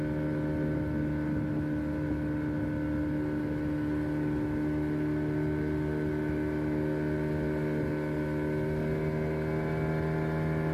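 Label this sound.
boat engine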